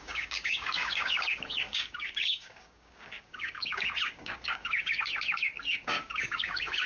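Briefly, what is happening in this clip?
Budgerigar chattering and warbling: long runs of fast chirps, clicks and trills, broken by a few short pauses.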